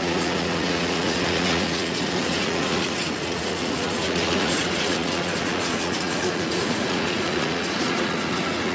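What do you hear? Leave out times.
Freight train of open-top coal gondola wagons rolling past close by, wheels running over the rails, getting steadily louder as the train picks up speed after a stop.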